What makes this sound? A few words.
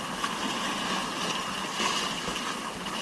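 river rapids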